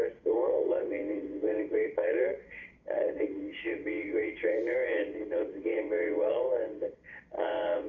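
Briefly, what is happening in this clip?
Speech only: a person talking over a conference-call phone line.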